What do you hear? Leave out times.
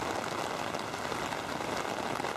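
Steady rush of heavy rain and muddy stormwater runoff pouring over the ground and through a ditch.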